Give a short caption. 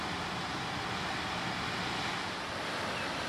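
Steady rush of flowing river water, an even hiss without breaks.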